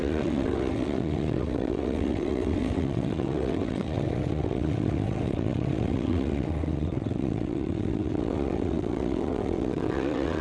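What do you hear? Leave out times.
Race ATV engine running hard under throttle, its revs rising and falling again and again as the quad is ridden over a rough cross-country course.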